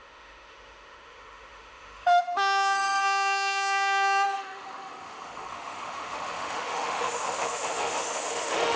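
SNCF BB 67200-class diesel locomotive sounding its horn: a short toot about two seconds in, then a steady one-note blast of about two seconds. After the horn the locomotive's engine and wheels on the rails grow louder as it approaches and passes, loudest near the end.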